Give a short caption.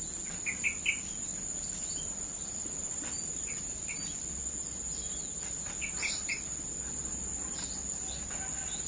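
Crickets trilling steadily at a high pitch, with scattered short bird chirps.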